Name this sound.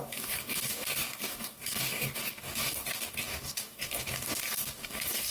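paper crinkling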